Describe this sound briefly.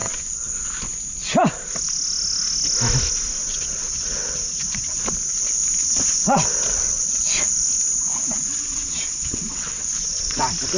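Steady high-pitched drone of insects in the forest.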